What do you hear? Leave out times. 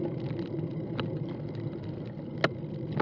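Bicycle rolling on a paved path: a steady rumble of tyres and road vibration.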